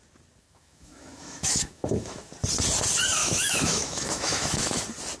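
An animal's two short, high squeaky calls a little past the middle, over loud rustling and knocking noise that starts abruptly after a quiet first second.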